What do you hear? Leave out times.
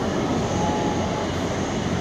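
Airbus A330 airliner's twin jet engines running at low taxi power as it rolls along the taxiway: a steady, even noise with a low hum underneath.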